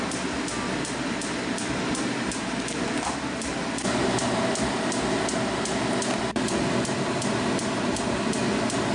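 Hot oil sizzling and bubbling around sesame-coated glutinous rice balls and rings as they deep-fry in a pan. It gets louder about four seconds in, over a faint regular ticking of about three a second.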